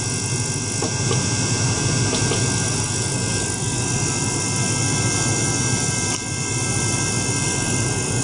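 Ultrasonic cleaning bath driven through clamped ultrasonic probes, running with a steady buzzing hiss and several thin steady whining tones over it. Briefly dips about six and a half seconds in, as the oscillation changes.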